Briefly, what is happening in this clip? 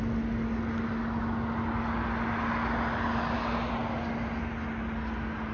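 Road traffic on a bridge.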